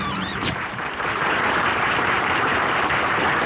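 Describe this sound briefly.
Audience applauding.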